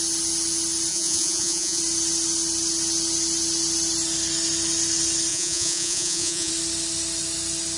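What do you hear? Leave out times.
Twin-cylinder air compressor pump running.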